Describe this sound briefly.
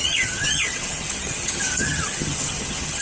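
Songbirds calling in the trees.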